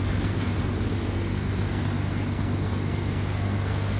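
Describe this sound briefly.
Tractor-powered grain thresher running at steady speed: a constant, unchanging engine drone with a strong low hum.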